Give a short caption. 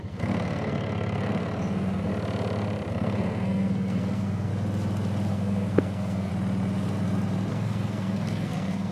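Side-by-side utility vehicle's engine idling with an even firing rhythm.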